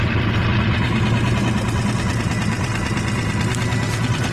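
Small dinghy outboard motor running steadily, a low, fast-pulsing hum.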